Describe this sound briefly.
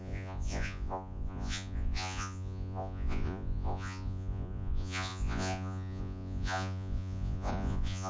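Water splashing and sloshing in a boat's live well as a yellow grouper is dropped in.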